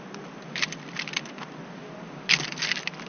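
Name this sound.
carabiner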